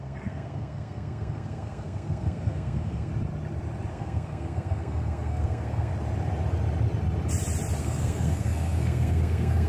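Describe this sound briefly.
Diesel engine of a Balfour Beatty engineering train running with a low steady drone as it approaches and passes, growing steadily louder.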